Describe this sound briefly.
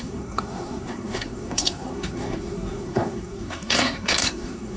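Lego bricks clicking and clattering: plastic pieces being picked out of a pile and snapped together, in short scattered clicks and brief rattles over a faint steady hum.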